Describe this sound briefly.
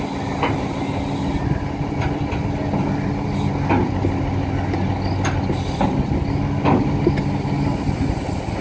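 Diesel engine of a Tadano truck-mounted crane running steadily while it handles a shipping container.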